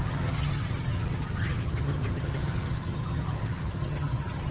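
Steady low rumble of street traffic, with a few faint clicks and knocks.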